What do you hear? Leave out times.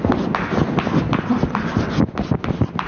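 Chalk writing on a blackboard: a rapid, irregular run of chalk taps and scratches as a line of text is written.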